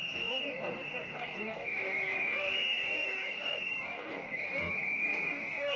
Protests in Zagreb, 3 March (3) - up to 10000 protesters
shouting and whistling, passing by a street singer and crossing Jelacic's square